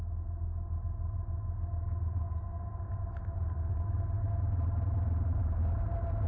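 Approaching CN diesel freight locomotive: a heavy engine rumble growing steadily louder, with a steady whine above it.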